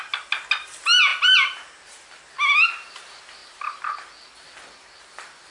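Common hill myna calling: a quick run of clicks, then two loud gliding whistles close together and a third about a second later, followed by a few softer notes.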